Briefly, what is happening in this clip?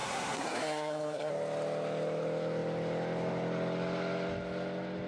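A rally car at speed on a gravel stage.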